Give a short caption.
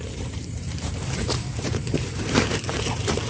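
Dry leaf litter and crumbly soil rustling as termite mushrooms are dug up by hand and with a knife.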